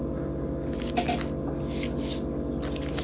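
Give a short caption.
Pokémon trading cards and their packs being handled.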